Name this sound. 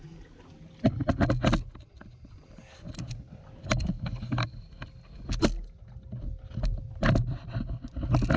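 boat deck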